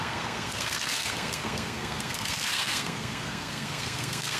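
Street traffic noise: a steady low engine hum, with three swells of rushing hiss from passing vehicles.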